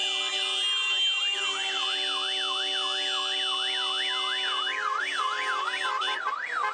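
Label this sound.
car horn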